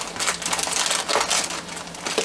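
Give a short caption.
Crinkling with irregular light clicks and scrapes as brown sugar is scooped and leveled off in a quarter-cup measure.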